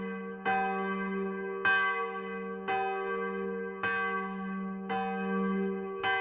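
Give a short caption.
Swinging church bell, cast by Van Midwolda in 1949, about 580 kg and tuned to G′, rung by a crankshaft drive.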